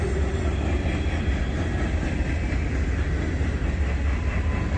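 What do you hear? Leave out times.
Freight train rolling past: a steady rumble of the cars on the rails, with thin, high wheel squeals now and then.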